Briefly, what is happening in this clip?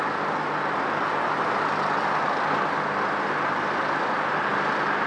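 Steady wash of road traffic noise, a continuous even rush with a faint low hum, with no single vehicle standing out.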